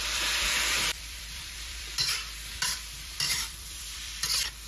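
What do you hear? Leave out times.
A spatula scraping and knocking against a wok while stir-frying diced Chinese sausage, shiitake mushrooms and dried shrimp in hot oil, with a steady sizzle underneath.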